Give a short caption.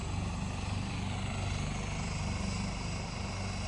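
Helicopter running on the ground with its rotor turning.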